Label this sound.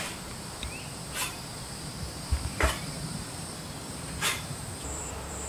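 cricket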